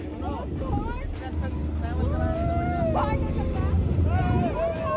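Several people's voices laughing and calling out, with long drawn-out shouts in the second half, over a steady low rumble.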